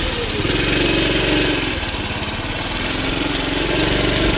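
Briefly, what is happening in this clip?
Honda Super Cub C50's small single-cylinder four-stroke engine running under way.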